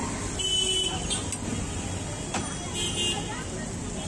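Busy street ambience of road traffic and background voices, with a vehicle horn tooting briefly twice: about half a second in, and again about three seconds in.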